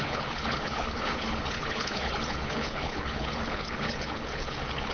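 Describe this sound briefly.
Fish in vinegar boiling and sizzling hard under a glass lid: a steady loud hiss with fine crackles over a low hum.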